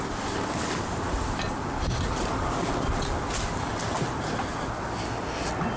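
A few faint, scattered clicks and knocks of an outboard motor's gear shift control being handled and moved toward neutral.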